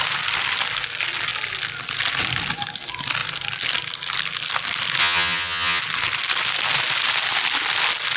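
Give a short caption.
Thin plastic bags being crumpled and rustled continuously.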